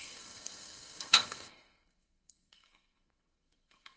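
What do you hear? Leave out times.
A steady hiss.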